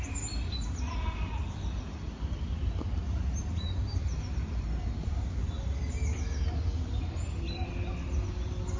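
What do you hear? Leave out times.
Small birds chirping and calling around hanging bird feeders, short high notes scattered throughout, over a low steady rumble.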